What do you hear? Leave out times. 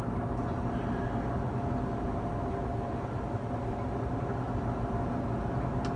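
Walk-in cooler's refrigeration unit running.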